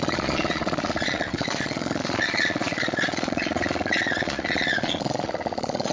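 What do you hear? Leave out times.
Motorcycle engine running on a homemade jugaad vehicle, driven along under way.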